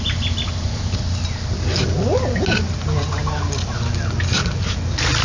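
Metal tongs clicking against a wooden plate as cooked bacon is set down, with a few faint bird chirps. About five seconds in, oil in a frying pan starts sizzling loudly around a frying egg.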